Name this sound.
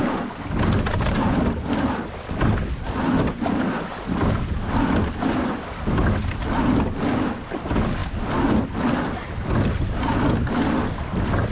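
rowing boat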